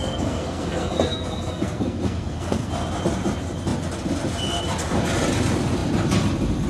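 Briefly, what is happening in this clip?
Loaded freight cars, four-bay covered hoppers, rolling past on jointed track: a steady low rumble of wheels with scattered clicks and knocks, and short high-pitched wheel squeals a few times.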